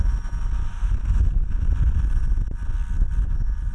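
Wind buffeting the microphone with a heavy low rumble, over a faint steady whine from a radio-controlled scale Schweizer 300 model helicopter running on the ground.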